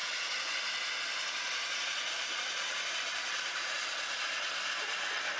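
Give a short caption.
Cog railway steam locomotive hissing steadily as it moves slowly past, pushing its passenger coach.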